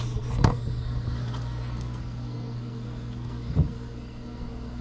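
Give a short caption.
A steady low electrical hum, with a few short knocks and rustles scattered over it.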